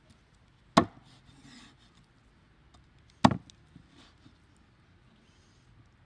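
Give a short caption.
Meat cleaver chopping through raw chicken onto a wooden chopping board.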